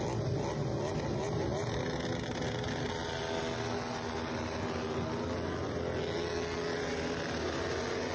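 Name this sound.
motorcycle engine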